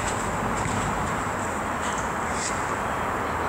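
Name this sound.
ambience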